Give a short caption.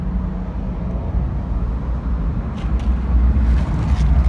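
Road traffic on the road below.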